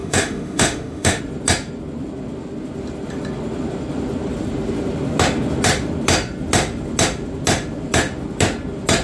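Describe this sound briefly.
Blacksmith's hand hammer striking hot steel on an anvil, forging a pipe tomahawk from a black powder rifle barrel.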